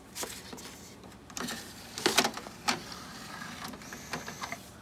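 Motorised disc tray of a CD changer closing and the changer loading the disc: a faint motor whir with several clicks and clunks, the loudest clunk a little over two seconds in.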